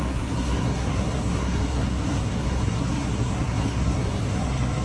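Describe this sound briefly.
Peterbilt 389 truck's diesel engine running steadily as the truck drives, heard from inside the cab as an unchanging low drone.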